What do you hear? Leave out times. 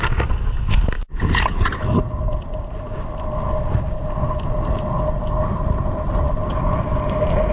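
Wind noise on the microphone over a small boat's motor running steadily with a constant whine.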